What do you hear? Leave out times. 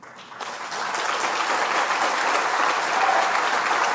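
Audience applauding.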